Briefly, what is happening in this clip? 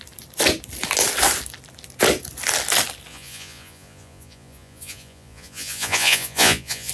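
Hands squeezing, folding and pressing a large, soft clay slime, which gives irregular sharp pops and crackles amid soft squishing.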